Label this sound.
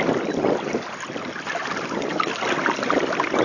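water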